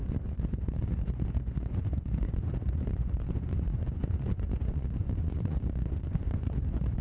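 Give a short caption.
Honda Varadero motorcycle riding at steady cruising speed: wind buffeting the mounted camera's microphone in a steady low rumble, with the V-twin engine and tyre noise underneath.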